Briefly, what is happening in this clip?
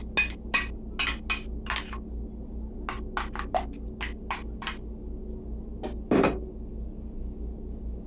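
Metal spoon clinking against a glass bowl while stirring a white liquid.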